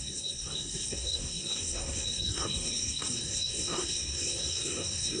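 A chorus of crickets trilling steadily, high-pitched, with a few faint soft knocks.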